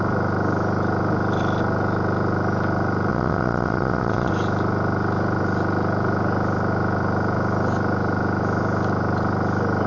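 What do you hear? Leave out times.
Steady hum made of several fixed, unchanging tones over a faint hiss.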